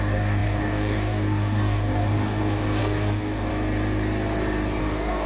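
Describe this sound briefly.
Motorboat's engine running steadily under way, a constant low hum with a steady drone above it.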